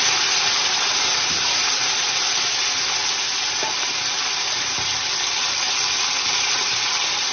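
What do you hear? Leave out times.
Food sizzling in hot oil in a wok.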